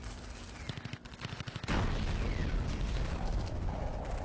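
Rapid gunfire, then a loud explosion about two seconds in; its low rumble carries on under continuing shots.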